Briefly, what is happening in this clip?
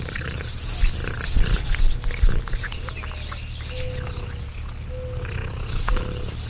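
Domestic cat purring close to the microphone, a steady low rumble, with louder bumps and rustles now and then.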